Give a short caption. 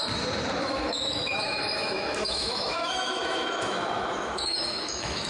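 A basketball bouncing on a gym floor during play, with players' shouts and calls. Both echo in the hall.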